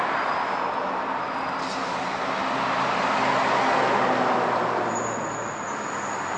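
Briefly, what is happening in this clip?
Road traffic: cars passing.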